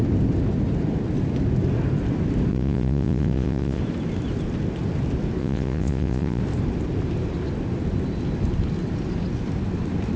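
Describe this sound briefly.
Steady rain: a continuous low rushing noise with faint scattered drop ticks.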